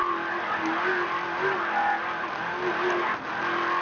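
Racer Engineering race truck's engine running hard at a steady high pitch, heard from inside the cab over a constant rush of road and wind noise. It eases off briefly about three seconds in, then picks up again.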